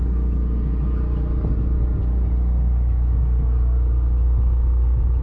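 An engine aboard a fishing boat running steadily: a deep, even hum that does not change.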